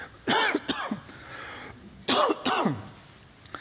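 A man clearing his throat twice, once about half a second in and again just past two seconds, the second time with a steeply falling pitch.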